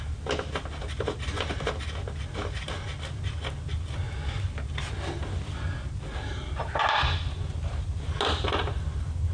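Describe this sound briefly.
Hand work on a truck's air seat: scattered clicks, knocks and rubbing of tools and parts.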